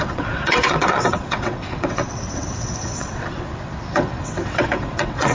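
Scattered light clicks and taps of a metal tool and parts being handled inside a microwave oven's sheet-metal cabinet, a few at a time, with a small cluster near the end.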